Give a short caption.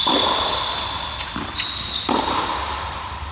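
Tennis ball struck back and forth with rackets in a rally.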